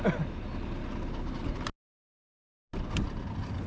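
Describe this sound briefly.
Outboard motor running steadily on a moving boat.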